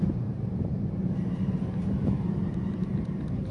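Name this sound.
wind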